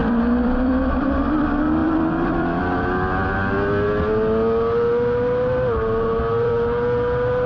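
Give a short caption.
Honda CBR600RR inline-four racing engine heard from on board at race pace, with wind rush.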